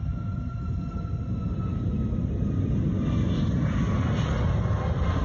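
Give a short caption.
Twin turbofan jet engines of a Boeing 737 at takeoff thrust on the takeoff roll.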